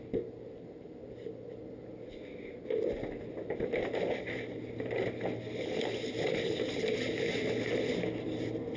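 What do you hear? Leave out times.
Skateboard grip tape sheet being handled and its paper backing peeled off: a few sharp taps.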